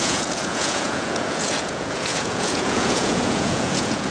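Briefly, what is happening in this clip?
Surf breaking and washing up a pebble beach, the loudness rising and falling with each wave. Wind buffets the microphone.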